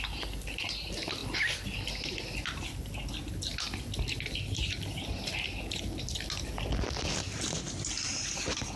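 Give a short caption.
A Shiba Inu chewing a milk-flavoured dog chew: irregular clicks and crunches of its teeth.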